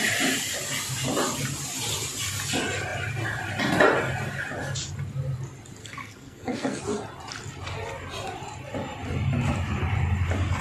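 A bare hand mixing raw fish pieces into a moist grated-coconut masala in a clay pot: irregular soft squishing and rustling of the wet mixture.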